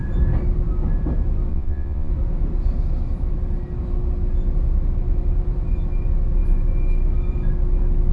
Yangmei City, Taoyuan - In a local train
In a local train, on the train, Binaural recordings
桃園縣 (Taoyuan County), 中華民國, 18 May 2013, 06:07